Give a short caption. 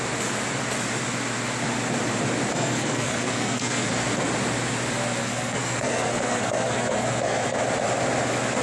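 Steady machine hum and hiss.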